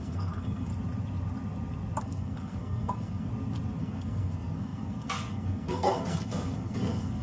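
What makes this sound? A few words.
dishes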